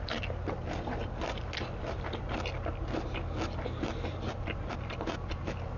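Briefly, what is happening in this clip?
Close-miked chewing and wet mouth sounds of a person eating rice, egg and cured pork. Many short, sharp smacks and clicks come at an irregular pace.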